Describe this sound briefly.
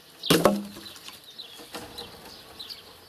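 Cut birch poles thrown from a truck bed, landing on a pile with sharp wooden knocks.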